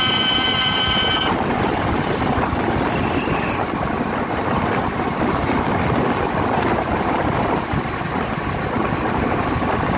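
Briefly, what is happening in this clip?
Motorcycle running along a road, its engine mixed with a steady rush of wind and road noise.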